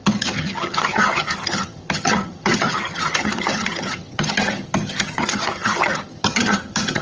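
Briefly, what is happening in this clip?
A spoon stirring thick mayonnaise dressing in a glass bowl: wet, squelching strokes in a quick, irregular rhythm, with the spoon scraping and tapping against the glass.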